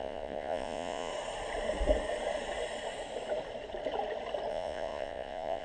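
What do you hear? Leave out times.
Water gurgling and bubbling in a continuous, busy churn, with a few dull low thumps.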